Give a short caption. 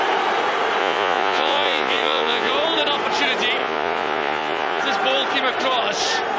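Football crowd in the stands chanting and singing, many voices together at a steady level.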